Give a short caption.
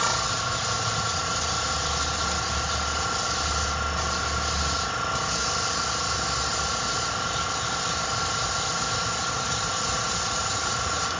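Airbrush spraying paint: a steady hiss of air from the nozzle over a constant low hum.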